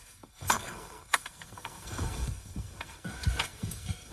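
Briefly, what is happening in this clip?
Someone moving about in a parked van's cab and climbing into the driver's seat: scattered clicks and knocks, with clothing and seat rustling.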